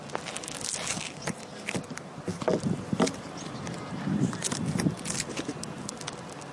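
Scattered footsteps and light knocks on asphalt, with one sharper knock a little under two and a half seconds in and another about half a second later.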